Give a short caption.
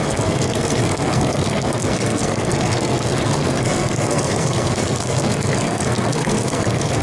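Small stream trickling and splashing over rocks: a steady rush of running water dotted with many small splashes.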